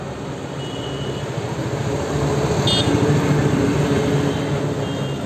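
Road traffic: a motor vehicle's engine swells as it passes close by and fades again, with a brief high beep about two and a half seconds in.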